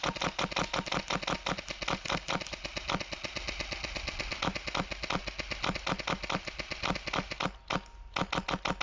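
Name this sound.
airsoft gun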